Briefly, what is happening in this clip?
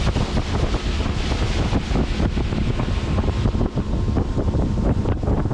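Heavy wind buffeting the microphone on a small motorboat under way, over the steady running of the boat and water rushing past the hull.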